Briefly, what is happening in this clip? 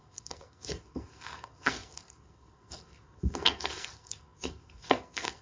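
Slime mixed with crushed eyeshadow being worked by hand, giving irregular sticky crackles and pops, some louder than others.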